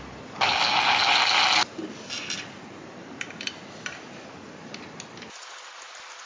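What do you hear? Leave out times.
Small 3D-printed plastic tractor parts being handled and fitted together on a wooden bench.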